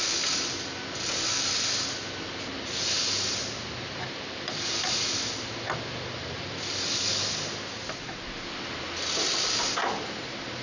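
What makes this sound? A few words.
ratchet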